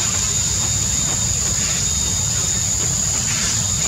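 Insects giving a steady high-pitched drone, over a low steady rumble.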